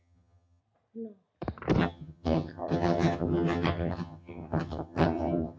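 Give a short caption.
Close handling of a phone camera.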